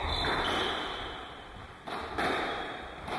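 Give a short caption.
Squash rally.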